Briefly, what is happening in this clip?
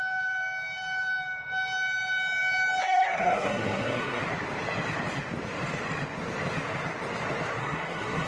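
Passing Indian Railways passenger train.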